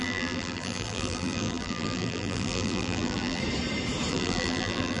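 Union Pacific intermodal train's double-stack container well cars rolling past, a steady loud rumble and rattle of steel wheels on the rails.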